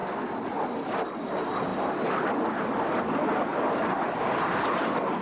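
Jet aircraft in flight: a steady rush of engine and air noise with a faint, high, steady whine over it.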